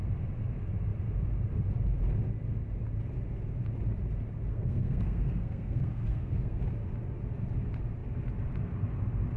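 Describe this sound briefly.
Steady low road and engine rumble inside a moving car's cabin.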